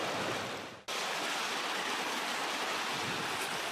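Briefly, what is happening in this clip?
Small waves washing up over a sandy beach and draining back.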